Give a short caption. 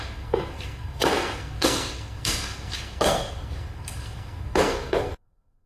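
Cowboy boots stomping and crushing grapes on a tile floor: a dozen or so sharp, uneven heel and sole strikes.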